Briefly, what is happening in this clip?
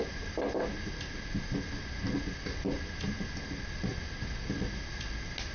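Hands handling a Marvel Legends Ant-Man plastic action figure.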